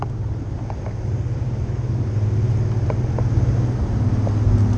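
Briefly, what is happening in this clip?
A steady low mechanical hum.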